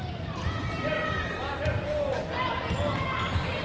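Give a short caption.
Many overlapping voices of players and spectators chattering in an indoor sports hall, with a basketball bouncing and thudding on the hardwood court.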